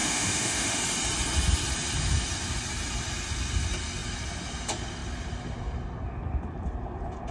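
Air Lift 3P air suspension airing out on a Mitsubishi Evo X: a loud hiss of compressed air venting from the bags as the car drops to the ground, fading gradually. A single click comes about five seconds in.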